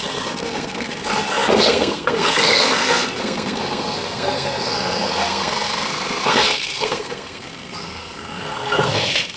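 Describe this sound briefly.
Radio-controlled monster truck's motor whining up and down in pitch as it is throttled, with tyres scrabbling on dirt. Several sharp thumps from jump landings and impacts are spread through.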